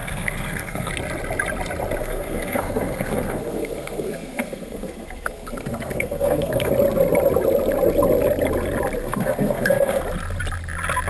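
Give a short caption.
Muffled underwater sound through a GoPro housing on a scuba dive, with crackly bursts of bubbling from divers' exhaled breath.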